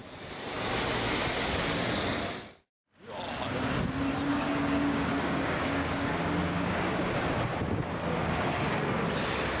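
Car engines and road noise of passing city traffic, cut off abruptly about two and a half seconds in, then resuming with a steady engine drone.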